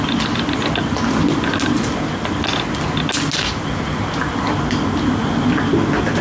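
Small mouth noises of a Shiba Inu chewing a soft chicken-fillet treat and licking its lips: scattered soft clicks and smacks, the sharpest about three seconds in.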